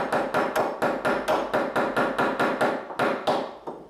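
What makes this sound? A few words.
hammer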